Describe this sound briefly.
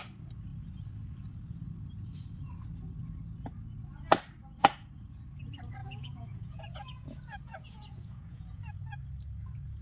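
Chicken meat and bones being chopped with a large machete-style knife on a wooden chopping board.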